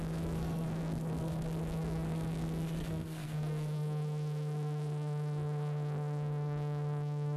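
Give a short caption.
Bixler 2 RC plane's electric motor and pusher propeller running steadily, loud and close, under heavy wind rush, as picked up by the onboard camera in flight.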